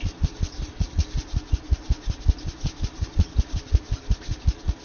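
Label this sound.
brush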